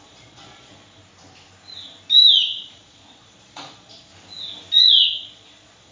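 Caged songbird giving two loud, falling whistled calls about two and a half seconds apart, each led in by a softer note.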